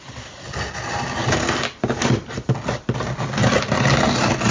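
Scissor point drawn along the packing tape on a cardboard shipping box, slitting the tape open: irregular scratchy scraping with several sharp taps and clicks near the middle.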